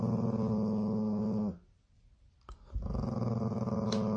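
Small dog growling with bared teeth, a warning growl. There are two long growls, the first ending under two seconds in and the second starting after a pause of about a second.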